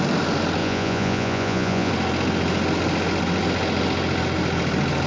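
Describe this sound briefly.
Turbocharged Farmtrac 45 diesel tractor engine running steadily under load, pulling a 13-tine cultivator in fourth low gear.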